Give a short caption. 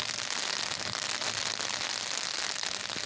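Heavy rain falling, heard as a steady dense crackle of many small drop impacts close by.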